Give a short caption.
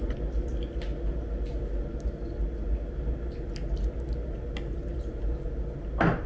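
Kitchen ventilation fan running with a steady hum.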